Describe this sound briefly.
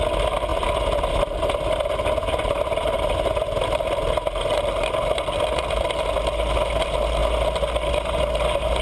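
Mini bike's small engine running steadily at an even speed while riding, with a steady low wind rumble on the microphone.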